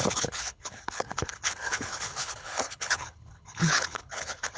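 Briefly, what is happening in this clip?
Irregular clicking, scraping and rubbing of hands working plastic trim and the clutch pedal switch under a car's dashboard, trying to free it from its mounting clips.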